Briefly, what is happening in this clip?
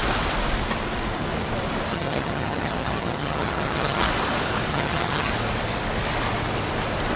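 Steady rush of water and boat wake with engine noise from boats on a river, swelling and easing a few times, and wind on the microphone.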